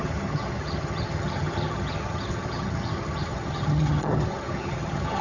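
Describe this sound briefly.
An old rusty metal compressor pump being turned over and knocked against a stone counter: a few sharp clunks.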